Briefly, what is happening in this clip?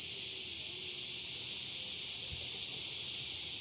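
Dense chorus of cicadas in the pine forest: a steady, high-pitched buzz that holds at an even level throughout.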